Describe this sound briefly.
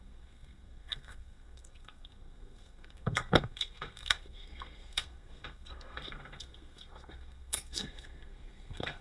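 Close-miked eating sounds: crab legs cracked and snapped by hand, shell crunching and meat pulled from the shell, mixed with wet chewing and mouth smacks.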